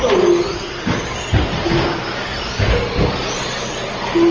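Electric 1/10-scale short course trucks with 13.5-turn brushless motors racing on carpet: motors whining and rising in pitch as they accelerate, with several sharp thuds from trucks landing jumps and knocking into things.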